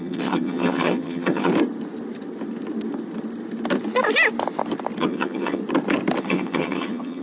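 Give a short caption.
Irregular metallic clinks and taps of bolts and hand tools as a steering wheel is bolted onto a quick-release hub.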